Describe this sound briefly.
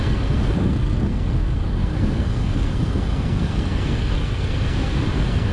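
Bajaj Avenger 160 Street motorcycle being ridden at a steady speed: its single-cylinder engine runs evenly under a low, continuous rumble, with wind noise on the microphone.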